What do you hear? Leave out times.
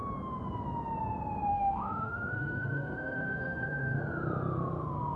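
Harley-Davidson Sportster S's Revolution Max 1250 V-twin on its stock exhaust running under way.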